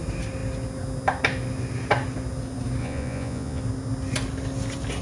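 A few sharp, separate metallic clicks from a socket wrench being worked on the oil drain plug of a Porsche Boxster 986, over a steady low hum.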